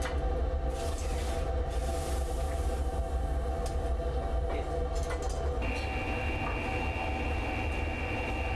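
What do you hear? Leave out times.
Raku kiln firing: the fire and its air blower running with a loud, steady deep rumble.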